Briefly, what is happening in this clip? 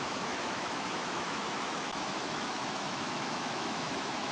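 Waterfall on a mountain stream: water cascading over rocks, a steady, even rush of falling water.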